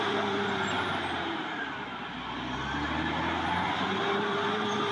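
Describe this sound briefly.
Caterpillar D6 bulldozer's diesel engine running steadily under load, with a pulsing beat.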